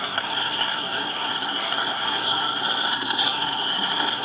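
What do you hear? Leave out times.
A faint, continuous chorus of high, wavering animal calls. Four short, lower calls stand out from it.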